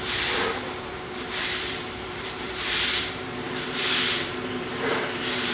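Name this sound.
horn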